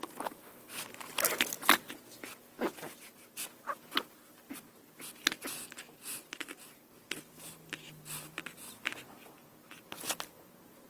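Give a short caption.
A pug puppy mouthing and tugging at a plush teddy bear.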